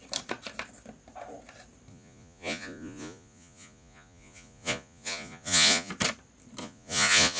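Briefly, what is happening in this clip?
Small scissors from a geometry box snipping through a sheet of paper: scattered faint snips and paper rustles.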